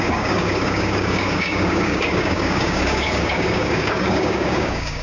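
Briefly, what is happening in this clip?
Jessop road roller's engine running, loud and unsteady.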